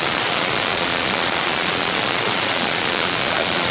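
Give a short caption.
Steady, loud rushing of fast-flowing river water, an even hiss-like roar with no breaks.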